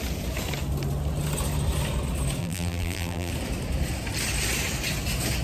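A car's engine running close by, a steady low rumble with a hum that comes and goes, and a louder rush of noise about four seconds in.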